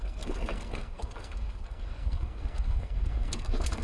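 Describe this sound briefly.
Mountain bike rattling and clattering over roots and rocks, with irregular sharp knocks and a steady low rumble from the ride.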